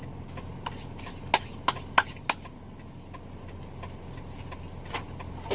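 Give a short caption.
Car engine idling steadily, heard inside the cabin, with scattered short clicks and crackles over it.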